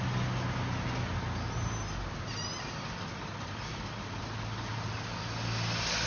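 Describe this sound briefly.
Hino AK76 city bus's diesel engine running as the bus drives, heard from inside the cabin with road and traffic noise through the open windows.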